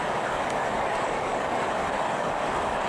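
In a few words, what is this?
train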